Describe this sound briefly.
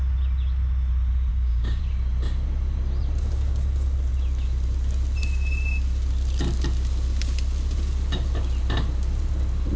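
Dump truck's diesel engine running in a steady low rumble while the truck turns and backs up on gravel, with a few short sharp clicks and hisses over it.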